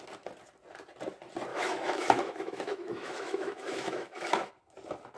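A cardboard box of dry lasagna sheets being handled and the stiff sheets pulled out, rustling and scraping for a few seconds with one sharp click about halfway through.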